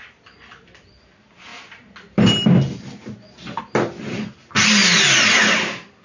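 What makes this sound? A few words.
electric drill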